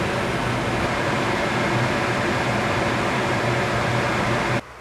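Steady whir of a fan with a constant low hum, cutting off abruptly near the end.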